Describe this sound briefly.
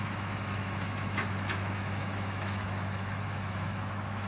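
John Deere tractor engine running steadily under load while driving a rotary cutter (bush hog) through brush, a constant low drone. A few brief sharp ticks stand out.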